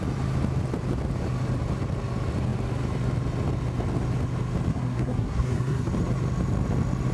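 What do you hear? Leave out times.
Motorcycle engine running steadily at cruising speed, with wind rushing over the handlebar-mounted microphone.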